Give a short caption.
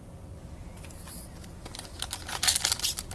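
A Bowman baseball card pack's wrapper being torn open and crinkled by hand.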